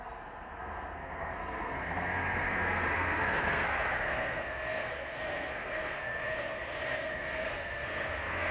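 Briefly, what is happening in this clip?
InterCity 125 High Speed Train with two diesel power cars passing through the station at speed, not stopping. It grows louder as the leading power car approaches.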